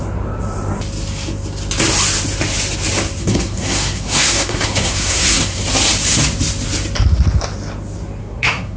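A cardboard sheet scraping and rustling as it is slid inside a cotton t-shirt, over a steady low hum. The handling ends in a low thump about seven seconds in, and a short sharp click follows about a second later.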